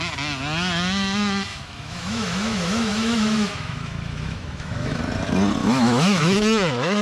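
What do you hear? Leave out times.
Small youth dirt bike engines revving up and down as riders go by on a dirt trail, the pitch rising and falling with each blip of throttle.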